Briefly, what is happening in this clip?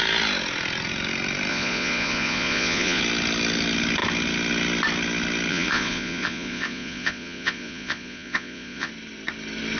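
Two-stroke chainsaw cutting into a tree trunk at full throttle, its pitch wavering under load.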